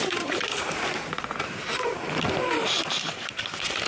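Close handling noise: rustling, scraping and sharp irregular clicks of the camera rubbing against a dog's fur and a fleece blanket while a newborn puppy is handled.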